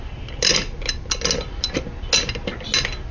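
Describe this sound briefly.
Small metal parts of a gas pressure regulator clicking and clinking as the bonnet and its cap screws are handled and set in place: a string of about eight short, irregular taps.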